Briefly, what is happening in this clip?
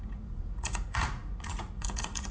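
Typing on a computer keyboard.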